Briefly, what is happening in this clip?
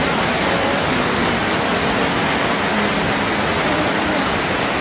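Heavy rain falling steadily on a wet street, a dense even hiss with no break.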